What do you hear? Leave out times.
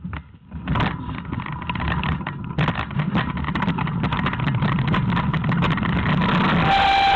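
Engine of an off-road motor vehicle running hard along a snowy forest track, with jolts from bumps and rushing noise on the mounted camera, getting louder as it goes.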